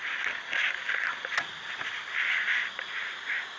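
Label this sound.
groomer engine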